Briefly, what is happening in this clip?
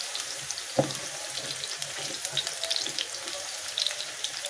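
Sliced bitter gourd (karela) sizzling and crackling as it fries in hot oil in a pan, stirred with a silicone spatula.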